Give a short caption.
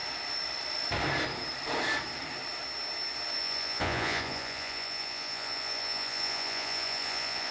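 Turbine jet engines of jet-powered drag cars idling with a steady high-pitched whine. Short surges of rushing noise rise and fall about a dozen times.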